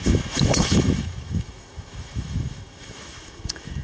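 A golf driver striking the ball from a tee: a sharp crack about three quarters of a second in, amid the swish of the swing, followed by wind rumbling on the microphone.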